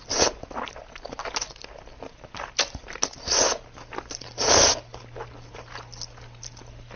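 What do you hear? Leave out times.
Spicy Korean instant noodles slurped off chopsticks in several short hissing pulls, with chewing and small wet mouth clicks in between.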